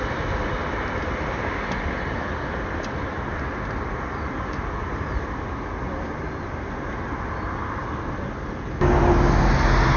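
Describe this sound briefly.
Airbus A380's four Rolls-Royce Trent 900 turbofans running at taxi power: a steady jet rumble and whine.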